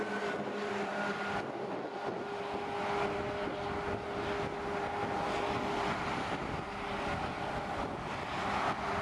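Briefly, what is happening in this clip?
Motorway traffic passing below: engine and tyre noise from cars and heavy trucks, with some wind on the microphone.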